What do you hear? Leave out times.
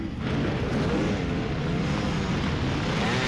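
Two-stroke enduro dirt bike engine revving up and down under load.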